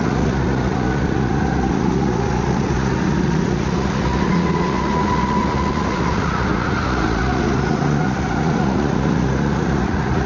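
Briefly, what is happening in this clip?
Go-kart running at speed, heard from the camera mounted on the kart: a steady loud running noise with a whine whose pitch slowly rises and falls as the kart accelerates and slows through the corners.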